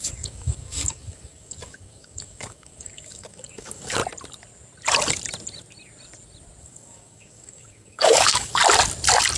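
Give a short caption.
Shallow river water sloshing and splashing as a person's hands and legs move through it.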